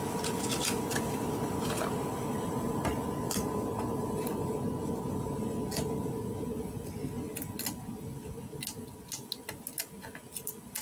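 Hands handling white card stock on a craft mat: the card is pressed down and set aside, with scattered small clicks and taps that come more often near the end, over a steady faint hum.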